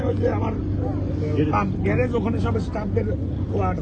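Men talking in Bengali among a crowd, over a steady low hum.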